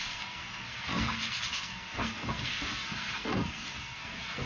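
A few short knocks and rubbing from handling and wiping a new brake rotor as it is cleaned of its factory coating, over a faint steady hiss.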